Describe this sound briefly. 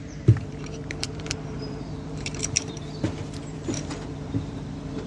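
Handling noise from the phone being moved and set down: scattered knocks, rubbing and clicks.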